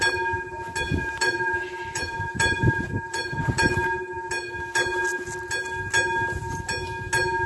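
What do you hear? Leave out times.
Level-crossing warning bell ringing with rapid, evenly spaced strikes as the red warning lights flash.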